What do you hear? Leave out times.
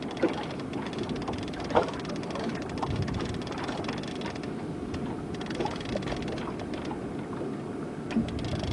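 Steady low rumble and hiss of a small fishing boat on open water, with occasional light knocks and clicks scattered through.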